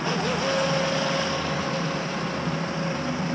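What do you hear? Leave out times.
WLtoys WL915 RC speedboat's brushless electric motor running at speed with a hiss of water.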